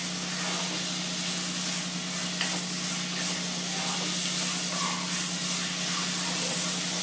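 Steady gentle sizzle of a coconut-and-jaggery mixture cooking in a kadai over a high gas flame, with a few faint scrapes of a wooden spatula as it is stirred; the mixture is nearly dry.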